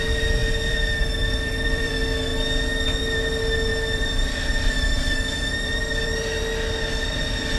Saint-Nazaire, France - Pont tournant
Pont tournant, entrée du bassin, dans le port de Saint-Nazaire.